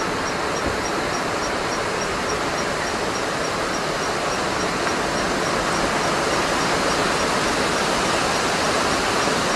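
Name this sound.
wind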